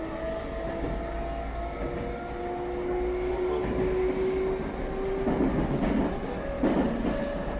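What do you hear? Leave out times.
Meitetsu 3500 series electric train running, its GTO-VVVF inverter whine climbing slowly in pitch as the train gathers speed, several times dropping back and climbing again. A few wheel knocks over rail joints are heard along the way.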